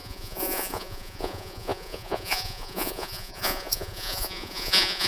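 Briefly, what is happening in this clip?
Eating sounds: wet chewing and slurping of braised squid tentacles, an irregular string of short mouth smacks and clicks. A steady low hum runs underneath.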